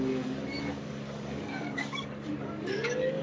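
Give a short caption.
Wheel loader's diesel engine running steadily under a bucket dump, with whines that rise and fall as the bucket is worked and several loud clunks.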